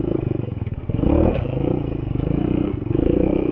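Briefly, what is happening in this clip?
Enduro dirt bike's engine running under load, its revs surging up and down in short bursts with the throttle.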